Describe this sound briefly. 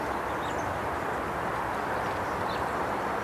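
Steady rushing wind noise.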